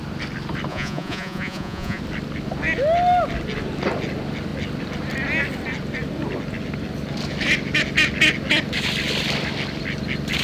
Soundscapes > Nature
054 DMBPARK DUCKS WATER WING-FLAP
Sounds recorded between Jardim Botânico and Convento de São Francisco (Coimbra, Portugal, 2018). Recorded with Zoom H4n mk1, using either built-in mics, Røde shotgun (I forgot which model...) and different hydrophones built by Henrique Fernandes from Sonoscopia.
park, water, ducks, wing-flap